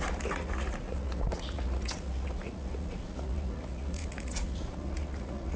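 Close-miked chewing of a spicy sausage in gochujang sauce, with wet mouth sounds and many small sharp clicks.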